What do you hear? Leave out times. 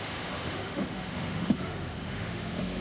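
A car moving slowly in traffic on a rain-soaked road, heard from inside the car: a steady low engine and road hum with tyre hiss on the wet pavement, and a few light ticks.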